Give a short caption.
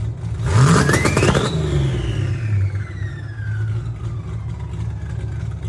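Fox-body Mustang engine accelerating hard down a drag strip.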